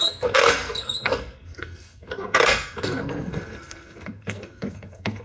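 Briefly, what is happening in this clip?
Hydraulic floor jack being pumped under load to raise a car's rear trailing arm.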